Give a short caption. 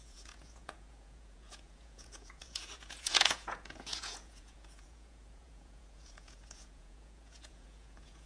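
Pages of a glossy CD booklet being turned by hand.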